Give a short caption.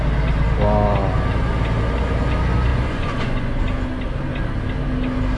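Volvo truck's diesel engine running with a steady low rumble, heard from inside the cab as the truck moves slowly.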